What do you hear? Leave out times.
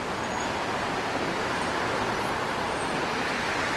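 Airbus A380's four Engine Alliance GP7200 turbofans at takeoff power during the departure roll.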